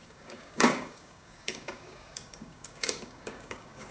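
Scattered metal clicks and taps of a washer, nylock nut and bolt being handled, and of an adjustable wrench and screwdriver being set on them, with one louder knock about a second in.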